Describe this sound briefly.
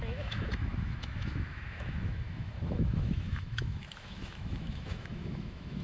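Wind buffeting the microphone in the open, a steady low rumble, with a few light clicks and faint voices.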